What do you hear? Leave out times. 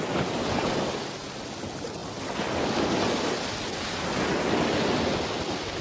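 Sea surf: small waves breaking and washing in the shallows.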